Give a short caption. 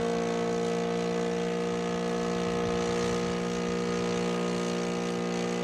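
Engine and propeller of a quarter-scale SE5a model biplane in flight, running steadily.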